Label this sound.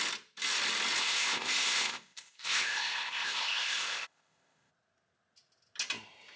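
electric ratchet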